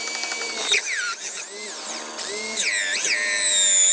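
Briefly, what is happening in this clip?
Electric drill in a drill stand boring into a plywood plank with a large round bit, its motor pitch wavering up and down as the bit bites and eases off.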